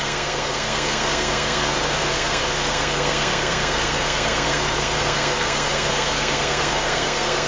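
The Honda B18B1 four-cylinder engine idling steadily, with the A/C compressor engaged. It is a steady low hum with an even hiss above it.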